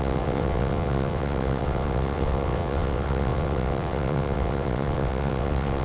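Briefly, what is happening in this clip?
Automatic tunnel car wash heard from inside the car's cabin: a steady low rumble of water spray and wash machinery on the car body, with a lighter hiss above it.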